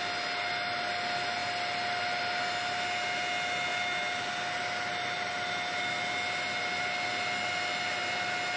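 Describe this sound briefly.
Small hot-air gun running steadily, its fan blowing with a constant whine while it shrinks heat-shrink tubing onto an RC plane's pushrod.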